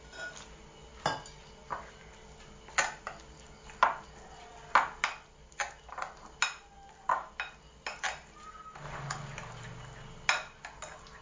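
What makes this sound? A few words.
spoon stirring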